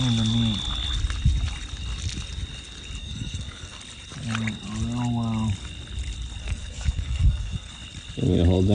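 Water running from a garden hose onto a skinned snake carcass and the dirt beneath it, a steady pouring and splashing as the meat is rinsed.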